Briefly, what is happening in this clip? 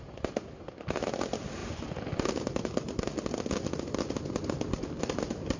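Fireworks display: a rapid barrage of bangs and crackling from shells and crackling-star effects.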